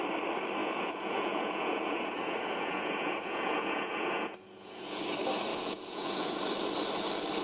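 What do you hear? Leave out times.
Shortwave radio static from an SDRplay RSP1A software-defined receiver being tuned across the bands: a steady, loud hiss with a clean upper cutoff, as through a narrow receive filter.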